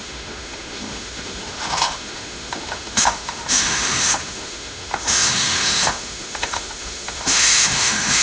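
Tap water pouring over a pressure cooker's lid in a steel sink, with repeated loud hisses of steam escaping from the vent as the cooling lets the pressure out; the longest hiss comes near the end.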